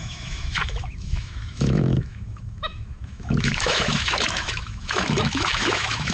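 Hooked traíra thrashing at the water's surface beside a kayak as it is brought in and scooped with a landing net: irregular splashing, heaviest in the second half. A short low call-like sound about two seconds in.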